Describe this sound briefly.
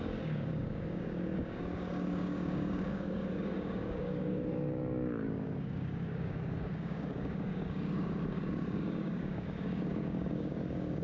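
Motorcycle engine running under way, heard from the rider's seat.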